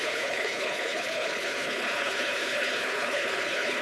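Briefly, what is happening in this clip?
Hand-held hair dryer running steadily, a constant rush of air with a faint steady whine.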